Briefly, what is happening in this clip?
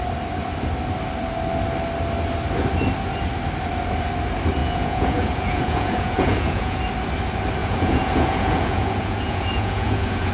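Hankyu Kyoto Line commuter train running between stations, heard from inside the car: a steady rumble with scattered wheel clicks over rail joints, slowly getting louder.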